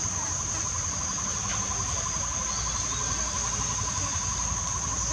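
Steady high-pitched drone of insects, with a rapid, evenly pulsing trill lower down running alongside it.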